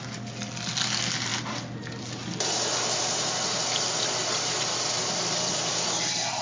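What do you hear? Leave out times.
Wet raw seaweed being squished and handled in a pan of water, with small irregular clicks and rustles.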